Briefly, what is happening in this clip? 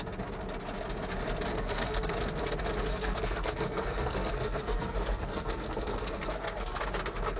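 Automatic car wash heard from inside the car: the big wash brushes scrubbing over the windscreen and body, with water spray and the wash machinery running.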